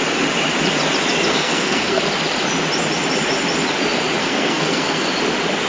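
Steady rush of flowing river water, with a few faint, high chirping bird calls.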